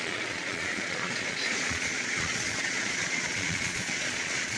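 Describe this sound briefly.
Steady downpour of rain, with water dripping and running off the roof edge.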